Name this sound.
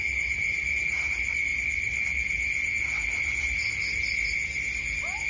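animal call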